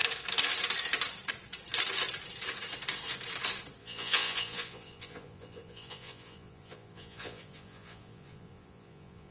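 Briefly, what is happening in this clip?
Ice cubes poured from a bowl clattering into a blender jar.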